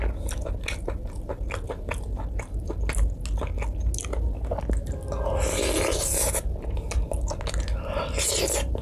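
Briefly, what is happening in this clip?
Close-miked chewing and biting of pork leg curry eaten by hand, with many small wet mouth clicks and smacks.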